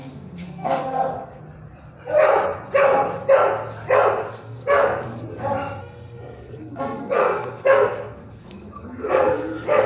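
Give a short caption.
Dogs barking over and over in quick clusters, mixed with a few longer calls that fall in pitch.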